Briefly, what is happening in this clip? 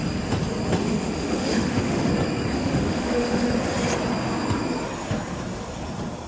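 London Underground 1995 Stock Northern line train running in over pointwork: wheels clicking over rail joints and crossings, with a high wheel squeal and a low motor hum.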